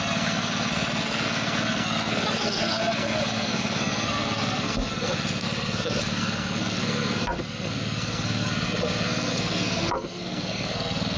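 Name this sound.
tamping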